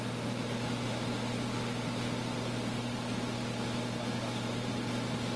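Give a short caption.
Light propeller airplane's engine and propeller droning steadily in cruise, heard from inside the cabin, with a constant low hum and a fainter higher tone over a rushing noise.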